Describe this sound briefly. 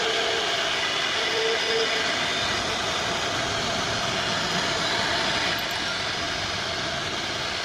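CNC router spindle running steadily while its bit carves a relief pattern into solid wood, a continuous machine whine over the hiss of cutting.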